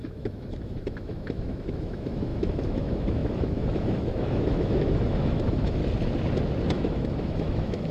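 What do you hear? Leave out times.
Wind rushing over the microphone together with the rumble of longboard wheels rolling on a paved path, with occasional light clicks.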